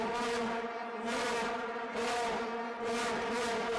Soccer City, Johannesburg, Vuvuzela chant
Vuvuzela chant - holland vs Denmark:Darren, Brad, Jon and Nix get the crowd going
Johannesburg, South Africa, 15 June 2010